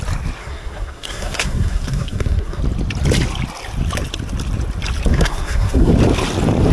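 Wind buffeting the microphone in uneven gusts, swelling strongest near the end, with scattered light clicks and taps.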